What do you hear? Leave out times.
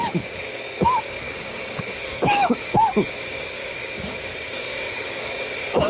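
A man coughing in short fits of several coughs each.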